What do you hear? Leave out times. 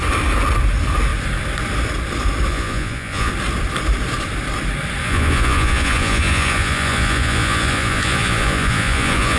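Wind rushing over a GoPro action camera's microphone, mixed with the steady hiss and scrape of a snowboard sliding over groomed snow. The rushing grows stronger late on as speed builds.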